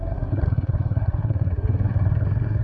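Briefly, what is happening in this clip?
Yamaha FZ25's single-cylinder engine running as the motorcycle rides along, its note changing a few times as the speed or gear changes, with a steady rush of tyre and road noise.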